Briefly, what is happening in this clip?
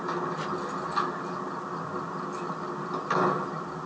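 Television soundtrack picked up off the set's speaker, with no dialogue.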